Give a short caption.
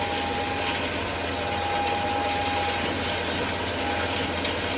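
3 HP belt-driven maize grinder with a cyclone running steadily while grinding maize into meal.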